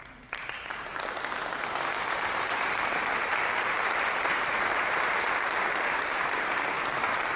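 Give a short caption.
Audience applause after a choral performance.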